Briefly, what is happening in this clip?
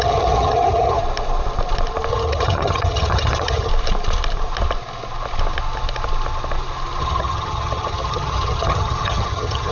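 Motorcycle engine running at a steady riding speed on a rough, potholed road, with several sharp knocks as the bike jolts over the broken surface.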